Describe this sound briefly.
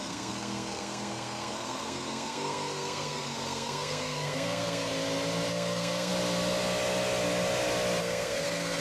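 Supercharged engine of a modified two-wheel-drive pulling truck running flat out under load on a pull.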